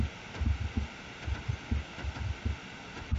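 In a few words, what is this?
keyboard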